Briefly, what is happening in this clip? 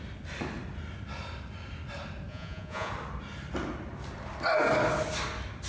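A CrossFit athlete breathing hard between efforts.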